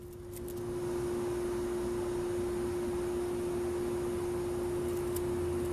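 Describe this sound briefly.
A steady mechanical hum with one constant low tone.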